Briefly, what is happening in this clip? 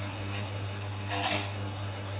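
Steady low hum with a few faint clicks.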